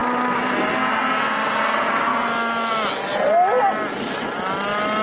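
Bull bellowing: two long, drawn-out calls, each dropping in pitch as it ends, with a shorter, higher, rising-and-falling call between them about three seconds in, the loudest moment.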